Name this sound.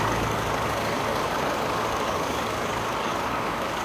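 road traffic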